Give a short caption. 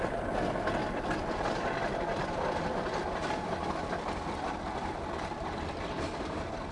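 Climax geared steam locomotive running with a steady clatter.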